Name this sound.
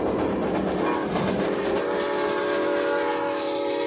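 steam locomotive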